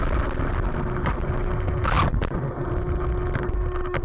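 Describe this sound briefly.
Onboard sound of a radio-controlled car driving on concrete: a steady motor whine over loud rumble and rattle from the chassis, with a few brief louder rushes of noise.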